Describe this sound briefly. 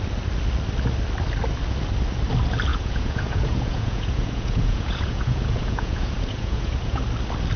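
Kayak paddling: the paddle blade dipping and pulling through calm water, with drips and small splashes coming now and then over a steady low rumble.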